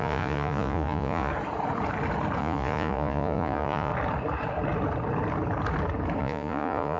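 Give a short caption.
A motor vehicle's engine running steadily while driving.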